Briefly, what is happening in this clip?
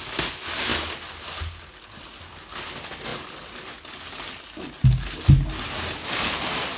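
Clear plastic bag rustling and crinkling as a bookshelf speaker is pulled out of it.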